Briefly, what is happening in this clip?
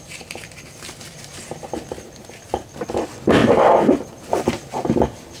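Nylon fabric and hook-and-loop straps of a T.REX ARMS AC1 plate-carrier back panel being handled.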